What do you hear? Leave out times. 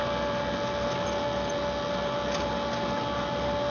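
Photocopier running: a steady mechanical hum with a high whine that starts suddenly.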